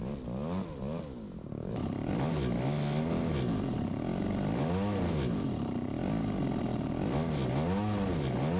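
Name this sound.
model airplane engine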